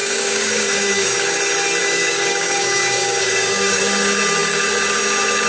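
CNC router spindle running with its end mill cutting a 1/8-inch carbon fiber plate under a stream of coolant: a steady high whine over cutting noise. A lower tone drops out about half a second in and returns about three and a half seconds in.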